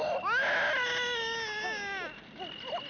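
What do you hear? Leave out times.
A person crying.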